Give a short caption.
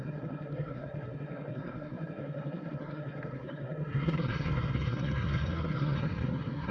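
Motorcycle engine running steadily.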